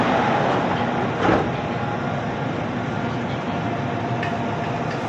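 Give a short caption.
Electric commuter train heard from inside the carriage at a station platform: a steady hum and rumble of running equipment.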